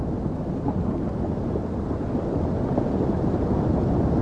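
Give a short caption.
Rushing water of a cold mountain stream, a steady low rumble that grows slightly louder.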